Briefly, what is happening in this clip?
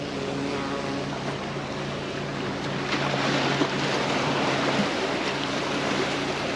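Waves washing and breaking against jetty rocks, with a boat engine droning steadily in the background.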